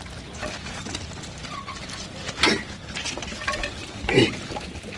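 A pen of Sojat goats milling and butting: a few short goat calls and scuffles, the loudest about two and a half seconds in and again about four seconds in.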